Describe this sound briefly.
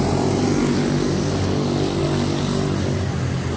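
A field of quarter midget race cars running together, their small single-cylinder Briggs & Stratton Animal engines making a steady drone. The engine tones shift and swell as cars go by.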